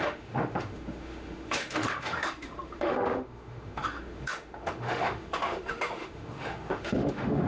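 Jars, a tin canister and kitchen utensils being handled and set down on a wooden countertop: a run of irregular clinks, clatters and knocks.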